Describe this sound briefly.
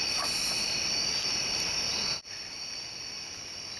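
Crickets chirping in a continuous high trill.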